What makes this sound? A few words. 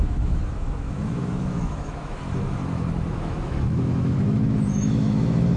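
car engine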